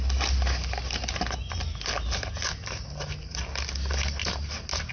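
Scissors snipping through a plastic cement sack: a string of irregular sharp cuts, about two a second, with the crinkle of the sack's plastic.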